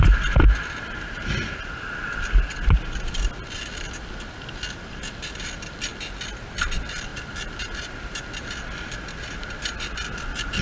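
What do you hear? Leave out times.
Bicycle ridden along pavement: steady tyre and road noise with small rattles and clicks.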